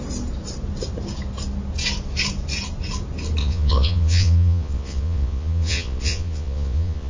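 Safety razor scraping through lathered stubble in a quick series of short, faint strokes, about a dozen, clustered into runs.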